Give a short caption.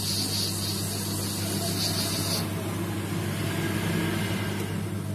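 Steady low electrical hum with a hiss over it.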